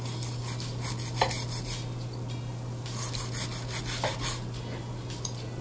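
A kitchen knife drawn through the skin of a whole pompano on a wooden cutting board: two raspy scoring strokes, each ending with a tap of the blade on the board. A steady low hum runs underneath.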